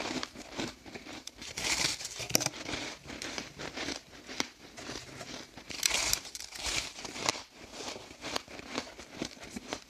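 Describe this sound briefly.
Fluffy freezer-frost ice being bitten and chewed close to the microphone: a dense, crackling crunch.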